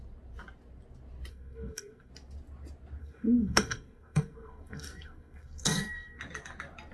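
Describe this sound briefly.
Eating at the table: a metal spoon clinking and scraping in a ceramic bowl, with scattered clicks and taps of shells and dishes.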